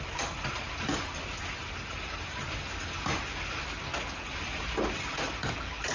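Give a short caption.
Hand tools working on engine bolts.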